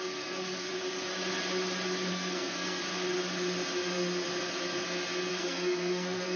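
Electric sander with a shop-vacuum dust extraction hose, running on a fibreglass boat hull's gel coat: a steady motor hum and airy hiss, the hum wavering as the tool is worked against the surface.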